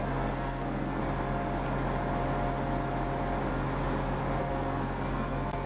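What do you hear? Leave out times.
Class 175 diesel multiple unit standing with its Cummins diesel engines idling.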